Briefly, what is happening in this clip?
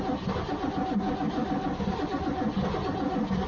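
NASCAR Cup stock car's V8 engine running with an uneven, pulsing rhythm.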